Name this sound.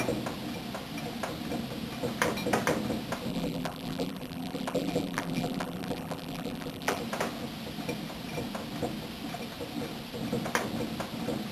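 Stirling engine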